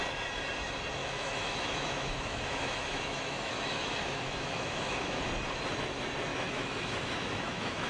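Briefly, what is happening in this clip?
A freight train of empty steel coal hopper cars rolling past, its wheels clacking over the rail joints in a steady run.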